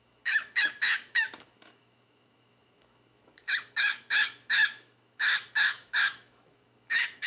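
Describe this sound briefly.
Cockatiel calling from inside a cardboard box: repeated groups of three to five quick, sharp, loud chirps.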